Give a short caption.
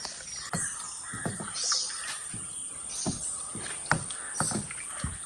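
Kayak paddles dipping and pulling through calm water, short irregular splashes and drips from several paddlers.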